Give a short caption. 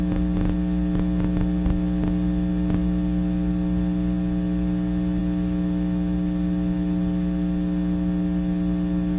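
Steady low electrical hum with a stack of fixed tones.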